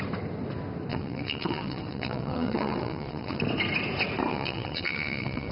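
Tennis rally on a hard court: a series of sharp pops from racquets striking the ball and the ball bouncing, with brief squeaks of players' shoes on the court surface.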